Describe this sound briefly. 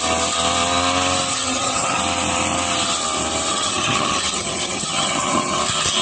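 Backpack brush cutter's small petrol engine running at high speed, its pitch rising and falling as the blade cuts through grass and woody undergrowth, with brief dips a few times.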